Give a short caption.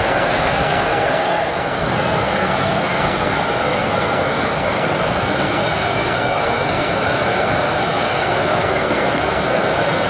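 Airbus jet airliner engines running steadily at low power: a loud, broad rush with a high whine.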